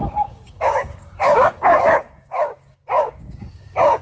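Dog barking repeatedly: about six short barks, roughly half a second apart.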